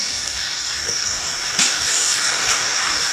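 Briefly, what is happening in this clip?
Outdoor ambience with a steady high-pitched insect drone over a hiss of background noise.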